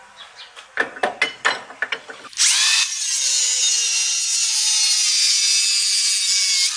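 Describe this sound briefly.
A few sharp metallic clicks as the steel ring is set in the clamp.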